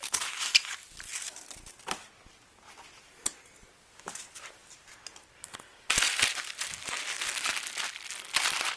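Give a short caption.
Plastic packing material, including bubble wrap, being handled and unwrapped: irregular bursts of crinkling and rustling.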